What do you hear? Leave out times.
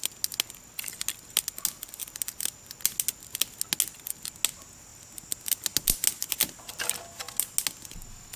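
Wood kindling fire crackling and popping with sharp, irregular snaps.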